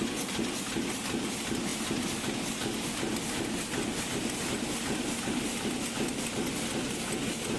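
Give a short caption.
Aerosol can dome making line running: a rapid, steady clatter of the machinery and its conveyors carrying can domes.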